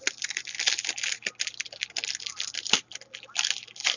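A trading card pack's wrapper being torn open by hand, crinkling in a dense, irregular run of crackles.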